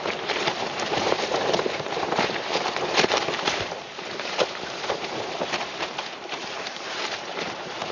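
Strong wind blowing over the microphone, with irregular sharp cracks and snaps of tent fabric flapping in the gusts. It eases briefly about three and a half seconds in.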